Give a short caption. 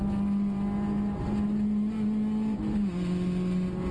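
Rally car engine heard from inside the cabin, driven hard along a special stage.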